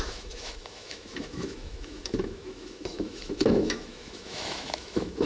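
Handling noise as a 12 V diesel heater unit is worked free and lifted out of its mounting: scattered light knocks, rattles and scrapes, with one louder knock a little past halfway.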